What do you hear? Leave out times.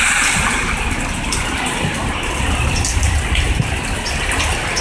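Steady rain falling on pavement and plants, a continuous watery hiss with scattered sharp drips, over a low rumble.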